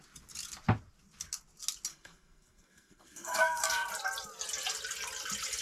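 A sharp knock about a second in, then from about three and a half seconds in, greenish-brown engine coolant from a Volvo Penta MD 20/30 marine diesel pours and splashes into a stainless steel bowl, the bowl ringing faintly under the stream.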